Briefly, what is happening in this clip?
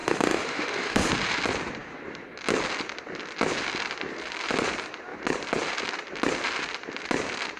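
Fireworks display: a rapid barrage of shell bursts, bang after bang, over dense crackling from the glittering stars.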